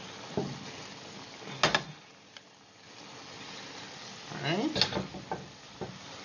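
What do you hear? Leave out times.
Pot of chicken stew boiling with a steady hiss, while chopped vegetables are added with three sharp knocks against the pot.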